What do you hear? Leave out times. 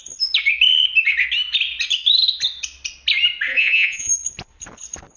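Chestnut-capped thrush (anis kembang) singing a long, nearly unbroken run of rapid, varied phrases mixing high notes with fast chattering.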